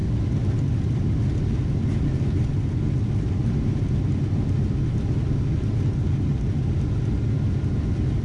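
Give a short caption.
Steady low rumble of a Boeing 777-300ER's GE90 engines and rushing air, heard inside the passenger cabin.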